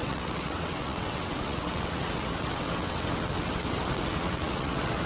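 Jute mill machinery running: a steady, dense factory-floor din with a low hum underneath.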